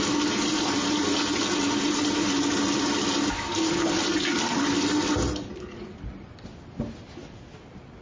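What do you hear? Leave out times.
Bathroom sink faucet running steadily into the basin, with a few brief splashes as hands work under the stream.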